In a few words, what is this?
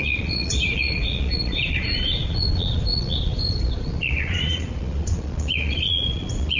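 songbird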